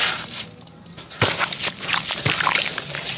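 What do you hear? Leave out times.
Wet, crumbled black concrete being squeezed and rubbed by hand in a tub of water: a continuous gritty crackling and crunching with sharp clicks now and then, and water squelching between the fingers.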